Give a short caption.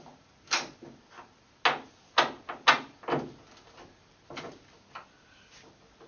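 Irregular knocks and clicks, about a dozen, from hand tools on the bonnet hinge bolts and the steel bonnet of a Mazda MX-5 being handled as it is unbolted and lifted off.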